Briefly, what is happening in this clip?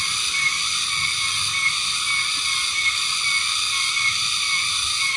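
Steady chorus of calling frogs.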